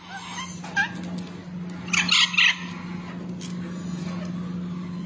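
Young parrot chicks calling while handled: a few faint squeaky calls in the first second, then three loud, harsh squawks in quick succession about two seconds in.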